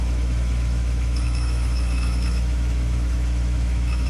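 Bench grinder motor running with a steady hum. Twice, about one and a half seconds in and again near the end, a high-pitched whine joins as the transmission's manual valve is pressed against the wheel to grind a 45-degree chamfer on its edge.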